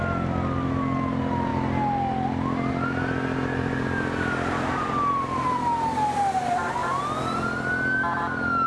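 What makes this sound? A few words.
siren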